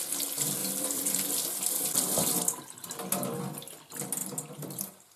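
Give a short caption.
Kitchen tap running into a stainless steel sink, the stream splashing through a tea-towel bundle of sesame seeds held under it to soak them.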